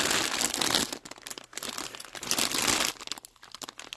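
Clear plastic bag full of ribbons crinkling as it is handled, in irregular rustles that are heaviest in the first second and die away near the end.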